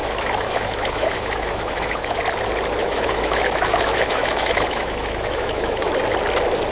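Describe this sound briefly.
Running water, a steady rush that slowly grows louder.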